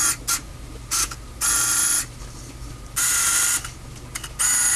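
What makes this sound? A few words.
camera autofocus motor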